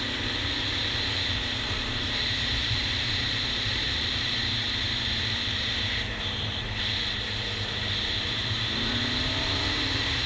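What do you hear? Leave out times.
Honda TRX400EX quad's single-cylinder four-stroke engine running steadily under way.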